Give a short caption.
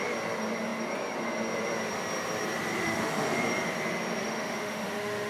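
AEG Electrolux Nimble bagless upright vacuum cleaner running on carpet with its brush roll on: a steady motor whine.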